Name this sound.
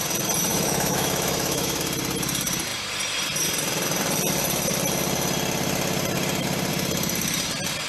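construction machinery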